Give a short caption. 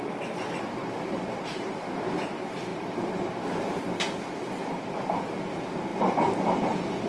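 Running sound heard inside the passenger cabin of a JR Kyushu 303 series electric train's motor car: a steady rolling rumble, with occasional sharp clicks from the wheels on the track.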